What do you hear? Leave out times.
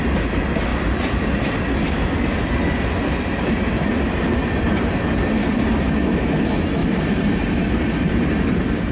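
Freight train of tank cars and covered hoppers rolling past close by: a steady low rumble of steel wheels on rail, with clickety-clack as the wheels cross rail joints.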